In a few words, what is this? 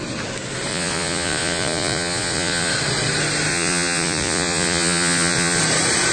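off-road vehicle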